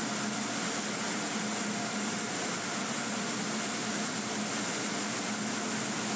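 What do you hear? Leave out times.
Tunnel car wash air-dryer blowers running at the exit: a loud, steady rush of blown air with a constant hum underneath.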